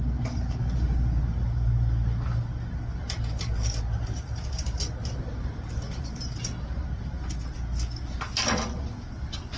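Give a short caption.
Scattered light metallic clicks and rattles of hand tools and small screws.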